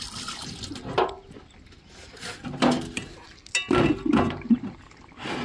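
Tap water running into a stainless-steel sink as a metal cup is rinsed, then a few clanks of metal cups and pots knocked against the steel sink, the loudest about four seconds in.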